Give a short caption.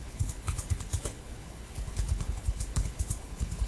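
Typing on a computer keyboard: a run of irregular key clicks as a name is typed in.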